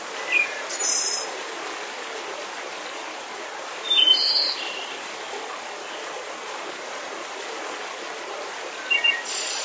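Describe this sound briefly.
Bird calls over a steady hiss.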